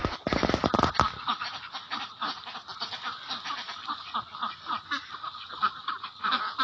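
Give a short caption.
A flock of domestic ducks quacking continuously while feeding, their bills pecking and dabbling in loose rice grain with a dense rapid clatter.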